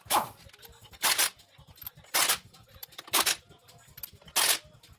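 Earthquake impact wrench fired in five short bursts about a second apart, running lug nuts onto a wheel.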